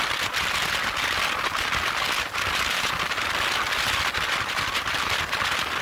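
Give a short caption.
Wind rushing over the microphone of a motorcycle at motorway speed: a loud, steady rush full of crackling buffets, with road and engine rumble underneath.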